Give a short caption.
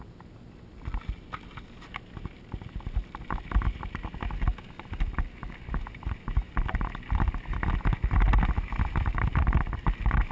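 Mountain bike rolling over a rocky dirt trail: tyres crunching on gravel while the chain and frame rattle over bumps.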